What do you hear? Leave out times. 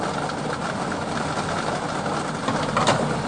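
Metal spoon clinking against a ceramic cup while stirring.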